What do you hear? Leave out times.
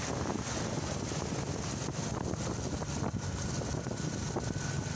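Steady wind rush on the microphone from riding at speed, over the running of small motorcycle engines.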